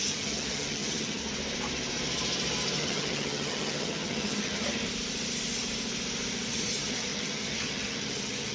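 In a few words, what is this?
spray gun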